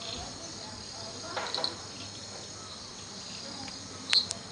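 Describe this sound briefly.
Steady, high-pitched chorus of insects in tropical rainforest at dusk, with a few short chirps and a couple of sharp clicks.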